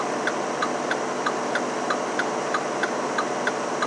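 A truck's flasher indicator ticking steadily, about three ticks a second, over the low, steady drone of the Mack Anthem's diesel engine heard inside the cab.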